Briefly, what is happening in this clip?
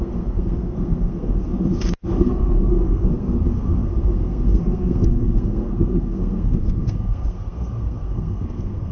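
Steady low rumble of tyre and engine noise inside a moving car.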